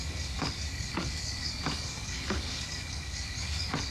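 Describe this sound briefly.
Crickets chirring steadily, with a faint steady hum beneath.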